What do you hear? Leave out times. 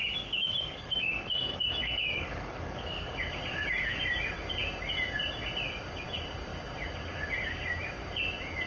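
Small birds chirping and twittering, several short high notes at a time in a continuous chorus, over a faint steady high whine.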